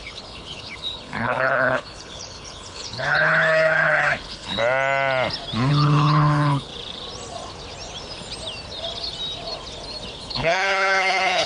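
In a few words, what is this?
sheep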